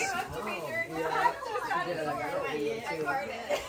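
Several people talking over one another, indistinct group chatter.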